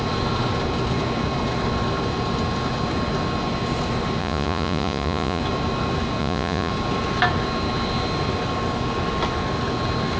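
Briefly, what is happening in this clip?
Benchtop drill press running steadily, a constant motor hum with a thin whine over it, as the bit is fed down into wood and a scrap circuit board.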